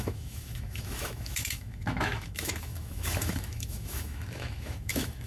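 Packaging being handled: a small cardboard box and plastic-wrapped items shuffled and rustled, with a quick cluster of sharp clicks about a second in, and a box cutter scoring the box's tape in the second half.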